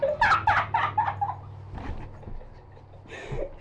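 Laughter in a quick run of short bursts, dying away after about a second and a half.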